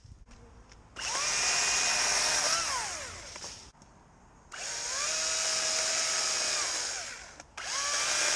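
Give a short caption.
Echo DCS-2500T battery top-handle chainsaw cutting branches in four bursts.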